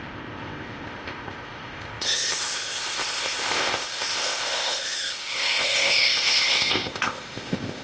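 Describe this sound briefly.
A run of metalworking sounds.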